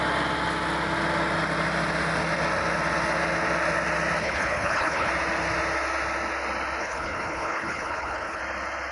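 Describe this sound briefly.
Massey Ferguson 385 tractor's four-cylinder diesel engine running steadily under load while pulling a disc harrow through dry soil.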